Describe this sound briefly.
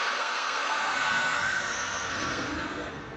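A drop-tower amusement ride at work.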